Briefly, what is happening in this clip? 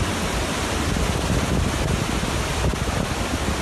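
Rough sea surf breaking in a steady rush of white noise on a sandy beach.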